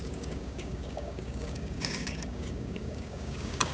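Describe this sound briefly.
Paper napkin rustling and crinkling as it is unfolded and handled.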